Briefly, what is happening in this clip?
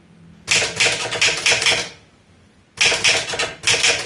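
Olivetti Studio 46 manual typewriter being typed on: runs of rapid key and typebar clacks, broken by short pauses between words.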